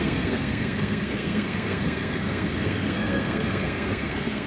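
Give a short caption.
Norfolk Southern freight train's covered hoppers and tank cars rolling past: a steady rumble of steel wheels on rail with clickety-clack over the joints.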